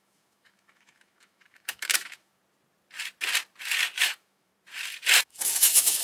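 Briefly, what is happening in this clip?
Plastic Lego Technic tread links clicking and clattering as they are handled.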